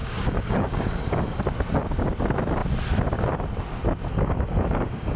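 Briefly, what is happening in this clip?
Wind buffeting the microphone of a camera on a moving motorcycle, a steady gusty rush with road and vehicle noise underneath.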